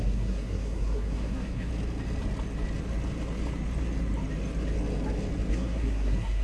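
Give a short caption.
Loud, steady low rumble of a goods truck's diesel engine and cab as the truck rolls slowly.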